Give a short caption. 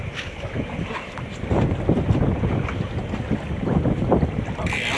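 Wind buffeting the microphone over the wash of open-sea water around a boat.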